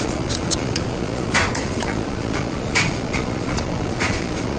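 Buttons on a FrSky Taranis Plus radio transmitter clicking as they are pressed to page through its menus: about a dozen short, irregular clicks, some in quick pairs.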